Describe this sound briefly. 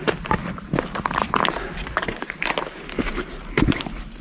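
Footsteps on bare sandstone with the tapping of a trekking pole, a string of short sharp clicks, and faint voices of other hikers now and then.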